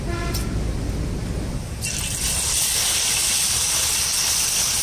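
Masala-coated fish roe frying in hot oil in an iron kadai, a steady sizzle that starts suddenly about two seconds in. Before it there is only a low rumble.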